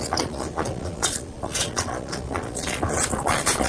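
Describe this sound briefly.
Close-miked chewing of paratha: a steady run of quick wet mouth clicks and smacks.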